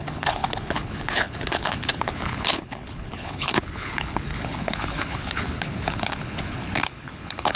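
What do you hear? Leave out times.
Plastic feed pouch crinkling and crackling in irregular sharp bursts as it is opened and pulled apart by hand.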